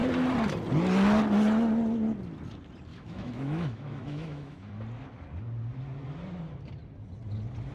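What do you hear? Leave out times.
Cross-country rally cars running hard, engines revving up and dropping back again and again through gear changes.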